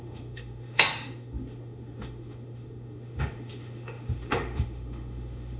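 A few scattered light knocks and clicks over a steady low hum. The loudest is a short, ringing metallic clink about half a second in, and a small cluster of softer knocks comes near the end.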